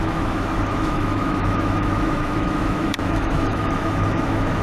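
Steady hum and hiss with a faint, steady high whine, broken by a single short click about three seconds in.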